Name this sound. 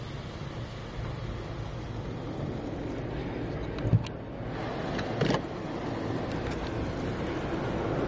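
car wash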